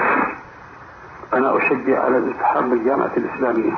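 Speech only: a man speaking Arabic from a lo-fi recording with a narrow, radio-like sound, after a short burst of noise at the start.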